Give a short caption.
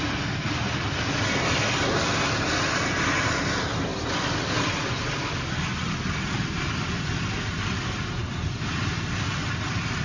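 Coleman Hanna FusionX automatic car wash running: a steady rushing noise over a low rumble, starting abruptly.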